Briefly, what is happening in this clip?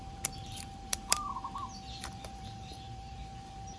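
Sharp plastic clicks and snaps as a top case's tail-light lens and housing are pulled apart by hand.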